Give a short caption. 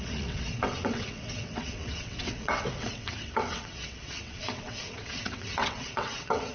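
Steel spoon stirring and scraping against a stainless steel bowl, turning chicken gizzards in a thick wet masala paste, with irregular clinks as the spoon knocks the bowl's sides.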